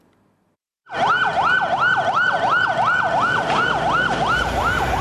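Ambulance siren in a fast yelp, rising and falling about three times a second over steady background noise. It starts suddenly about a second in, after a moment of near silence.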